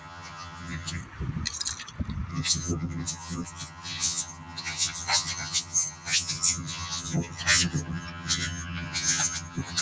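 Irregular light metallic clinking and jingling over uneven low rumbles, with no speech.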